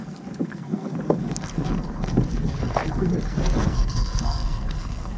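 Small waves lapping and splashing against a kayak hull at the waterline, with wind buffeting the microphone from about one and a half seconds in.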